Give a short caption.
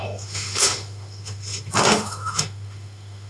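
A few scattered light clicks and taps as small plastic parts and tubing are handled and fitted on a homemade PVC model seed drill.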